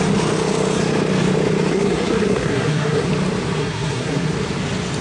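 A steady low motor hum that fades away over the first few seconds, over outdoor background noise.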